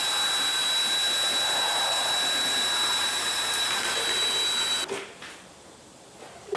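Cordless drill running steadily with a paint-mixing paddle, stirring paint in a metal gallon can, with a high motor whine; it stops about four and a half seconds in. Near the end come two loud thuds close together.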